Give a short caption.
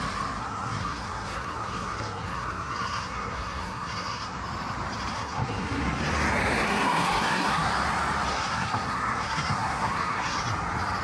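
Street noise while moving along a road.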